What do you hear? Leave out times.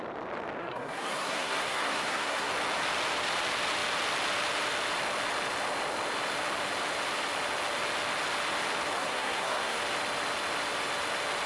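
Wind rushing over an RC model airplane as it glides.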